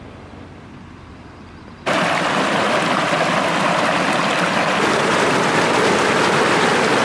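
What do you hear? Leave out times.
A small mountain stream rushing and splashing as it cascades over rocks. It comes in two long, steady stretches with a quieter pause between them.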